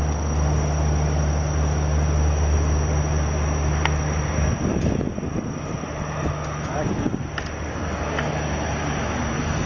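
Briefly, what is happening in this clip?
Beechcraft King Air C90 twin turboprop landing.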